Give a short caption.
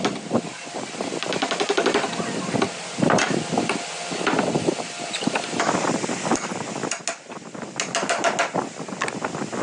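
Wood chisel being struck over and over to chop out a notch in a wooden beam. The blows come in quick runs with short pauses between them.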